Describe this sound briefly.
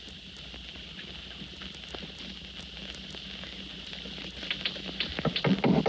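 Knocking on a door.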